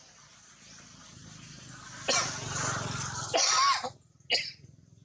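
Three harsh, cough-like bursts: a long one about two seconds in, a second that ends in a short squeak rising and falling in pitch, and a brief last one just before the end.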